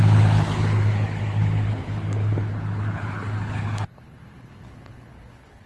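Truck's diesel engine running steadily close by, with a strong hiss over it. It cuts off abruptly about three and a half seconds in, leaving a much quieter roadside background of rain and distant traffic.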